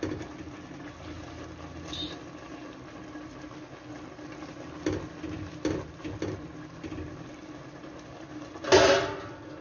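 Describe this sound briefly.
A stainless steel pot of noodle soup boiling.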